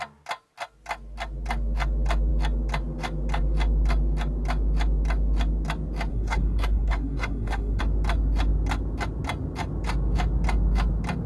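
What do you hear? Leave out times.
Suspense soundtrack of rapid, even clock-like ticking over a deep, steady bass drone.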